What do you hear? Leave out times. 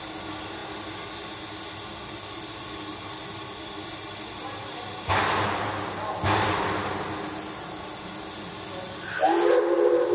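Steam locomotive standing under steam with a steady hiss of escaping steam.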